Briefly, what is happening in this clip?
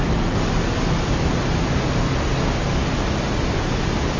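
Steady, unbroken rushing noise, like hiss or static, with a low rumble beneath it, played back from a noise track in a multitrack audio mix.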